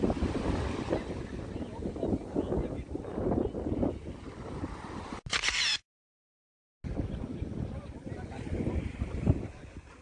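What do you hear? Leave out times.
Wind buffeting the microphone with low, gusty rumbling over the wash of small breaking waves, and voices in the background.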